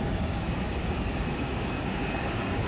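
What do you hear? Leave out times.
Steady airport apron noise.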